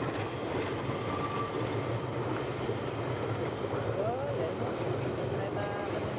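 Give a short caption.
Passenger train drawn by a diesel locomotive running slowly under the brakes, its wheels squealing in several high steady tones that come and go over a continuous rumble of the carriages on the rails.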